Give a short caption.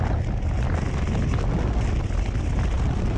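Motorcycle at highway speed heard from a helmet-mounted microphone.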